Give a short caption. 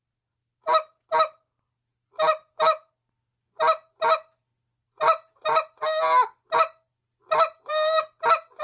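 Goose call blown in a run of spit notes.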